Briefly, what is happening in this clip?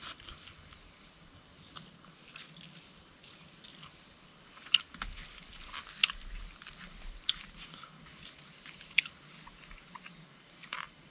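Night insects calling steadily.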